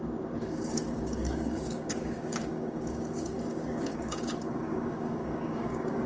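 Scattered light crackles and clicks of bare hands handling food on plates, picking up crisp fried fish and greens, over a steady low hum.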